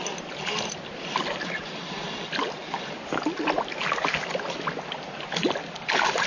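A hooked trout splashing and thrashing at the water's surface as it is reeled in on a spinning reel, in short irregular splashes with a louder burst near the end.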